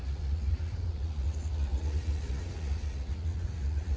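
Boxcars of a long manifest freight train rolling past, a steady low rumble.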